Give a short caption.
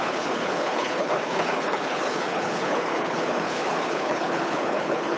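Liebherr R960 demolition excavator running steadily under hydraulic load, its engine and hydraulics making a continuous hum as its demolition attachment works concrete rubble. A few sharp knocks cut through the noise.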